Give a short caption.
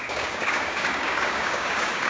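Audience applauding.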